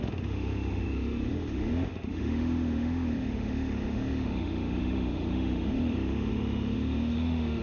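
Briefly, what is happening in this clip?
Two-stroke enduro dirt bike engine, heard from the rider's helmet, revving up and down constantly as the throttle is worked over rough trail.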